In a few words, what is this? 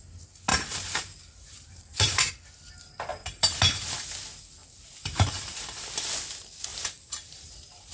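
hoe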